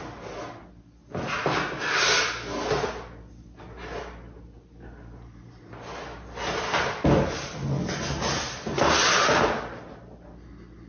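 Handling noise of a linear actuator's aluminium body being turned over in the hands: several separate bursts of rubbing and sliding against the metal, with a sharp knock about six and a half seconds in.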